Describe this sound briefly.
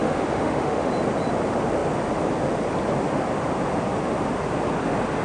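Steady rush of a shallow river's current flowing past.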